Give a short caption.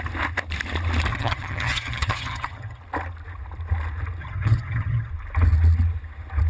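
Rushing whitewater and sloshing water against a surfboard-mounted camera's waterproof housing as the board paddles into and rides a broken wave, with heavy low buffeting throughout.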